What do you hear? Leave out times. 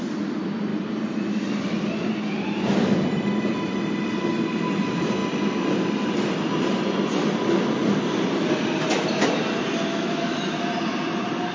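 R142A/R188 subway train on the 7 line pulling out of an underground station over a steady rumble of wheels and motors.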